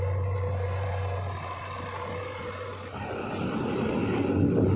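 JCB 3DX backhoe loader's diesel engine running steadily, then about three seconds in a louder, rougher engine sound that builds toward the end.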